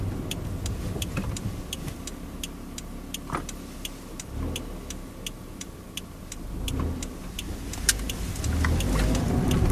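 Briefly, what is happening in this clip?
Toyota AE111 Corolla Levin heard from inside the cabin while driving: steady engine and road noise.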